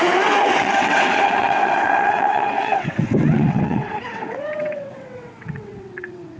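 Genesis RC catamaran's electric motor whining at speed. Its pitch steps up right at the start and holds steady for about three seconds before dropping away with a short rush of noise. Then a whine falls steadily in pitch and fades as the boat runs off into the distance.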